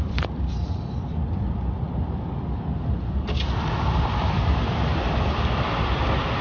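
Steady low road-and-engine rumble of a moving car, heard from inside the cabin. About three and a half seconds in there is a click, and a louder rushing noise joins the rumble.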